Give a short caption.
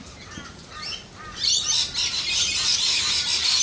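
Garden birds calling.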